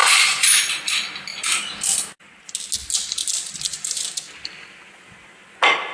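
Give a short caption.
Marbles rolling and dropping down the zigzag slopes of a handmade wooden marble run, clacking and knocking on the wooden tracks.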